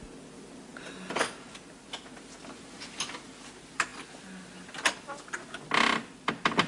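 A door being opened and someone coming into the room: a scatter of sharp clicks and knocks, with a louder rattle about six seconds in, over a low steady hum.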